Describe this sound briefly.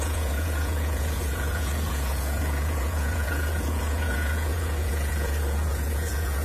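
Borewell drilling rig running with a steady low engine drone while water gushes up out of the freshly struck bore.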